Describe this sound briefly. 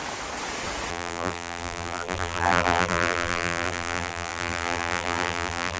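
Surf washing onto the beach, with wind buffeting the microphone.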